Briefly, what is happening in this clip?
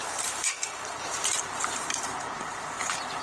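Metal hand cultivators, a Tornado twist tiller and a fork-style tiller, working into garden soil: scattered sharp clicks and clinks of the tines.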